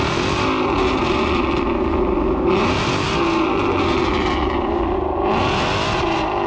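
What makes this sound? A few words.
car exhaust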